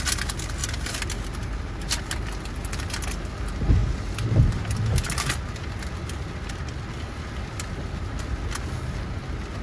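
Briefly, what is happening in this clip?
Strong wind buffeting the microphone in a rainstorm.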